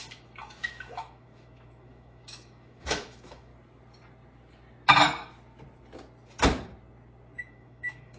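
Microwave oven being started: a few knocks and a door thud, two short keypad beeps, then the oven starts running with a steady hum near the end.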